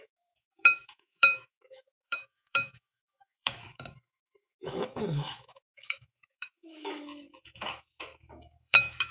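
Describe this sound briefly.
A metal utensil clinking against a glass bowl of pineapple slices.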